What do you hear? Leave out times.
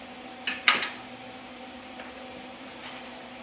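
MIG welder laying short stitch welds on a car's exhaust X-pipe.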